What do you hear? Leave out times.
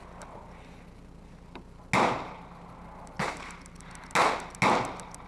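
Gunshots from other shooters along a range's firing line: four loud shots.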